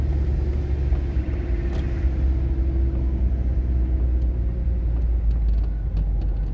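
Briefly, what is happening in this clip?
A car driving through town streets: a steady low engine and road rumble throughout.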